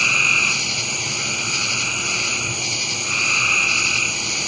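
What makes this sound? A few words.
frogs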